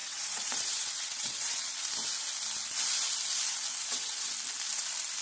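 Vermicelli upma with vegetables sizzling in a hot frying pan while it is stirred and tossed with a spatula, with a few soft scrapes of the spatula against the pan.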